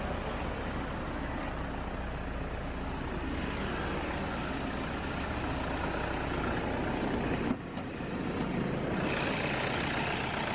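Toyota Innova's turbodiesel engine idling steadily, running smoothly after standing unused for about two years.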